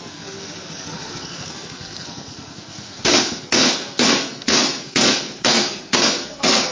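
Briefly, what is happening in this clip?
A motorcycle's engine noise grows as it approaches.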